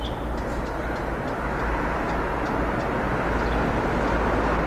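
Distant rumble of an approaching train, not yet in sight, growing slowly louder.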